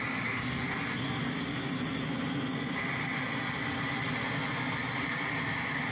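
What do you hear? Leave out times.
Handheld blowtorch flame burning steadily, a constant loud rushing hiss as it singes the hair off a goat carcass.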